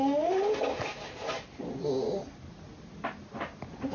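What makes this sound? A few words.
background call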